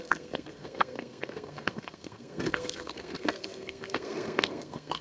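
Close-miked chewing of chicken rfissa: irregular sharp, wet mouth clicks and smacks, several a second, with sticky fingers pulling at the chicken in the dish.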